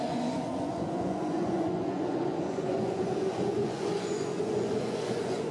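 Kintetsu 5800 series electric train accelerating away from a station platform: wheels running on the rails, with the traction motor whine slowly climbing in pitch as it gathers speed.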